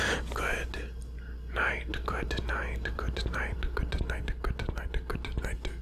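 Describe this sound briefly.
Close-up mouth sounds right on a foam-covered microphone.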